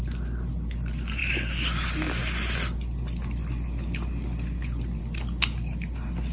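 Close-up chewing of a bite of tempe mendoan (thin battered, fried tempeh): soft wet mouth noises and small clicks, with a brief hissy stretch about one and a half seconds in. A steady low hum runs underneath.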